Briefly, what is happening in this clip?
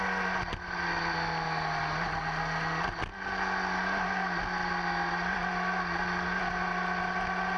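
Sport motorcycle engine running at speed over a low rush of wind noise.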